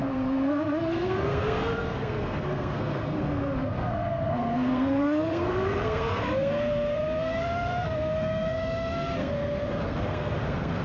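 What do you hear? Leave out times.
BMW 3.0-litre V10 of a 2003 Williams FW25 Formula One car, heard onboard at speed.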